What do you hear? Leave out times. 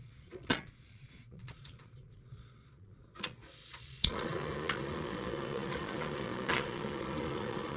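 Scattered clinks and knocks of a utensil against a pot and a bottle.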